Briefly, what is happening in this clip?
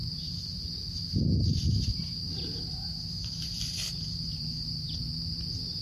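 Insects chirring in one steady, unbroken high note over a faint low hum.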